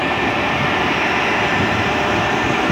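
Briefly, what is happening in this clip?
Freight train hauled by an electric locomotive passing close below: a steady noise of the locomotive and wheels on the rails, growing slightly louder.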